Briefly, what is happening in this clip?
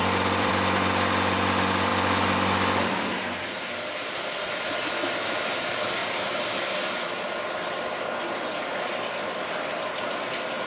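High-pressure washer for 5-gallon water bottles running a wash cycle.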